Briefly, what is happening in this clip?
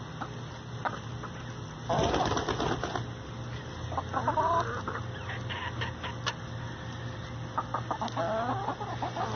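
Domestic chickens clucking softly as they feed, with sharp taps of beaks pecking at a plastic bowl.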